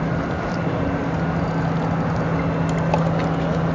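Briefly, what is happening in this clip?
Bass boat's motor humming steadily over wind and water noise.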